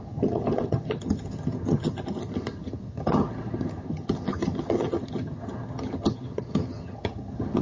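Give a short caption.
Light clicks and small scrapes of a thin metal tool and small parts in an ISSC MK22 rifle's trigger group, as the hammer spring and its brass washer are worked into place.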